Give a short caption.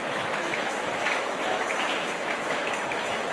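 A church congregation praying aloud all at once, a steady din of many overlapping voices with no single voice standing out.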